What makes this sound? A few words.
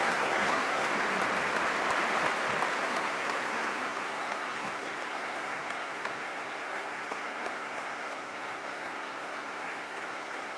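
audience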